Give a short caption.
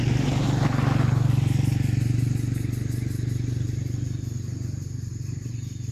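A motor vehicle passing.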